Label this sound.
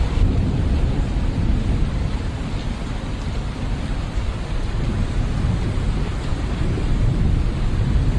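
rain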